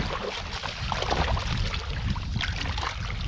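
Feet splashing and squelching through shallow muddy water, a step every second or so, over a steady wash of water.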